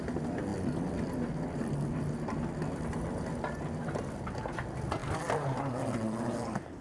next day, coming back home, again with the trolley on the sliding carpets, same place, opposite direction (this time with the mic closer to the wheels)
Zaventem, Belgium, October 2012